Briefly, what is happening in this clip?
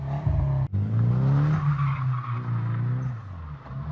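Sports car exhaust at a steady idle, punctuated by sharp pops and crackles.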